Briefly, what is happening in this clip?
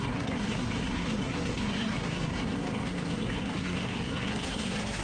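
Engine powering a hydraulic wood shear, running steadily.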